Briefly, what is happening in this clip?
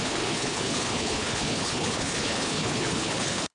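Flash-flooded creek running out of its banks, its fast, turbulent water making a steady rushing roar.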